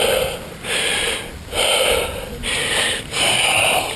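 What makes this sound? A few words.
breathing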